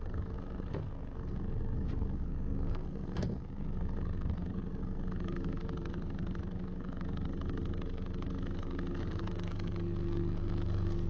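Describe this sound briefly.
Boat motor idling steadily, with a few sharp clicks and knocks.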